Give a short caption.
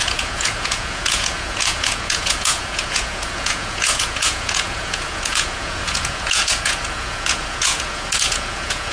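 Plastic 3x3x3 Rubik's Cube being turned fast by hand in a speedsolve: the layers clack in quick, irregular runs of turns with brief pauses between them.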